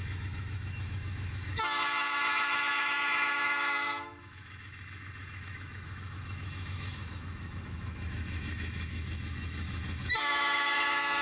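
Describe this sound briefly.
Approaching diesel freight train led by GE C30-7 locomotives: a steady low engine drone that grows louder as it nears.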